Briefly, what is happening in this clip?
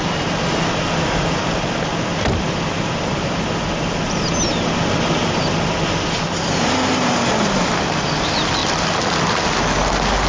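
A car engine running steadily.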